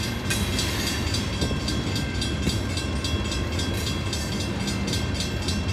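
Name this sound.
freight train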